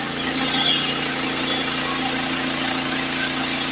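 Portable bandsaw sawmill running steadily under load, its engine holding an even note while the band blade saws through a pine log.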